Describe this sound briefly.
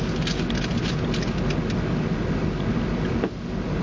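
Distant fireworks shells going off: scattered pops and crackles.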